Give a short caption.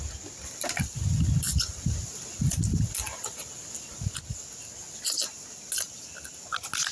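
Crab being eaten: sharp, irregular cracks and clicks of crab shell breaking, with chewing between them.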